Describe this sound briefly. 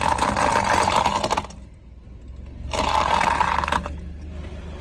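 A car tyre rolling slowly over objects and crushing them.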